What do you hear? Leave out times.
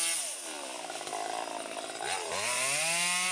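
Two-stroke chainsaw cutting mango wood.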